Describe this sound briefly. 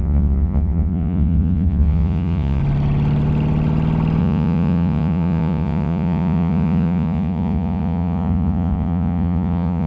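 1966 TVR Grantura's 3.5-litre V8 exhaust under way at speed: the engine note climbs, holds a steady pitch for a long stretch.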